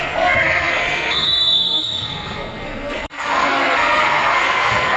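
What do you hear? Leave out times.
A basketball being dribbled and bouncing on a gym's hardwood floor, with many players' and spectators' voices calling and shouting throughout.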